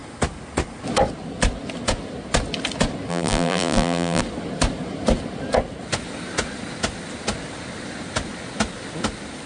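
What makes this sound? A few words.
chopping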